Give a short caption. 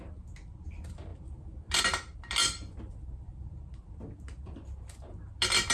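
Metal clinking and scraping as new spark plugs held in a metal bracket are gapped to 30 thou with a gapping tool.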